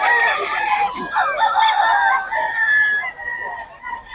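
Gamecocks crowing, several calls overlapping at different pitches, with a brief lull near the end.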